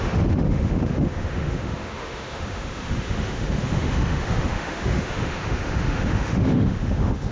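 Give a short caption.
Wind buffeting the microphone: an uneven low rumble that rises and falls.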